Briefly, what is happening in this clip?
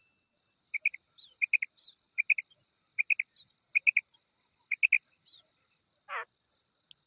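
Female common quail calls: three series of about six short, evenly spaced high notes, with scattered downward-sliding calls between them. A steady, pulsing high insect trill runs underneath.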